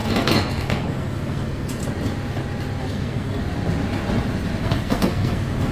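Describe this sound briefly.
Shuttle bus engine idling with a steady low hum, with a few brief scuffs and knocks as passengers step aboard.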